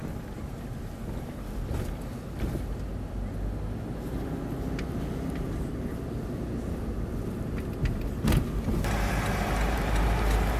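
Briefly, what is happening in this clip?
Road and engine noise inside a moving car: a steady low rumble.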